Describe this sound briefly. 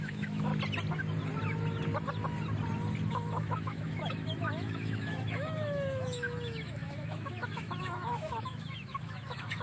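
A flock of young chickens clucking and cheeping as they feed.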